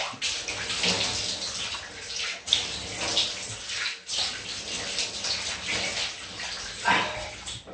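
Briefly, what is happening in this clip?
Water running from a tap and splashed repeatedly onto the face, rinsing off after a shave.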